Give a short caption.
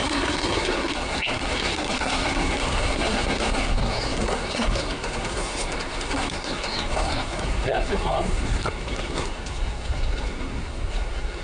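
Pigeons cooing.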